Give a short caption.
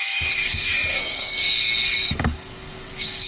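A 16-inch scroll saw running and cutting a small wooden lure blank.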